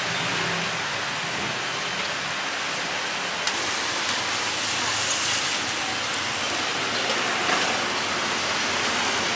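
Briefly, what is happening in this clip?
Hot oil sizzling steadily in an electric deep fryer as a batter-coated corn dog fries.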